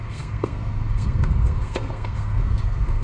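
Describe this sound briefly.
Tennis balls on a hard court: pops of strings on ball and taps of bounces through a serve and rally.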